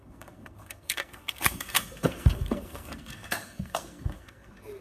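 A quick, irregular run of sharp plastic clicks and knocks with a few dull thumps, from a foam-dart toy blaster and the phone filming being handled and bumped.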